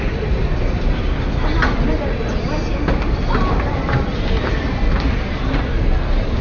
Minquan W. Rd. Station, Taipei City - waiting for the train
Minquan West Road Station, On the platform waiting for the train, Sony PCM D50 + Soundman OKM II